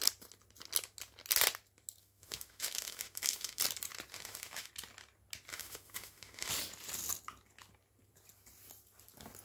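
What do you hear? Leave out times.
Small plastic bag of cardboard jigsaw puzzle pieces crinkling and rustling in irregular bursts as it is opened and handled, with the pieces tipped out and spread by hand.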